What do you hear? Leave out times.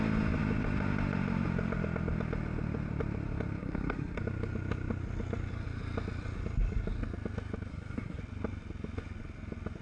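Off-road motorcycle engine being ridden hard.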